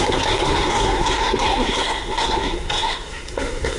Green Ln, Malton, UK - pheasants leaving roost ...
pheasants leaving roost ... dpa 4060s in parabolic to MixPre3 ... bird calls from ... wren ... blackbird ... treecreeper ... crow ... redwing ... fieldfare ... robin ... red-legged partridge ...
29 November 2020, 07:38